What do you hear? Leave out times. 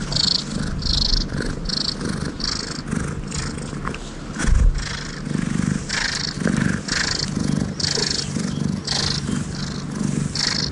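Brown tabby stray cat purring steadily as it is stroked, a purr of contentment at being petted.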